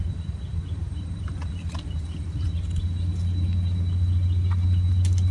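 A steady low hum, louder in the second half, with a thin steady high tone over it. A few light clicks, pebbles shifting under walking cats' paws, come about one and a half seconds in and near the end.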